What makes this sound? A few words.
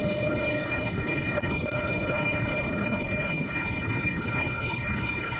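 train horn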